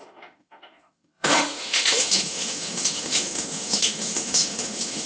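Rinse water pushed by CO2 pressure out through a corny keg's stainless beer tap, splashing onto a tiled floor. The flow starts suddenly about a second in and then runs on, splashing and spattering; it is the pre-rinse flushing the keg's dip tube and tap line.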